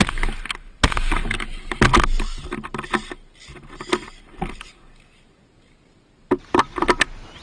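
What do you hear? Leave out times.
Wild boar grunting and squealing, mixed with loud sharp cracks and knocks.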